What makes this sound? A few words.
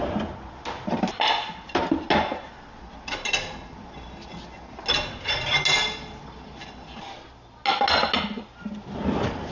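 dishes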